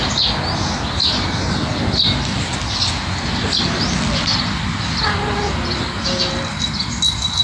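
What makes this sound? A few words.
cats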